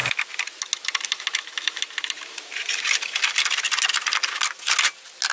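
Screwdriver working the fasteners of a plastic radiator cover, and the cover being handled: irregular plastic clicks and rattles.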